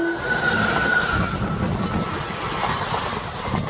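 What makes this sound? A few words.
train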